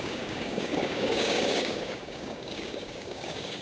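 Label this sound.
snowboard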